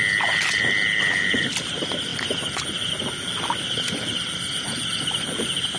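Night insects trilling steadily in two high, continuous trills, the higher-pitched one pulsing throughout and the lower one stopping about one and a half seconds in. Scattered faint clicks and rustles in the grass sound over the trills.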